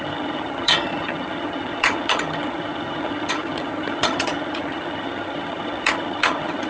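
Sharp clicks of a torque wrench as disc brake rotor bolts on a bicycle hub are tightened, several single clicks and two close pairs, over a faint steady hum.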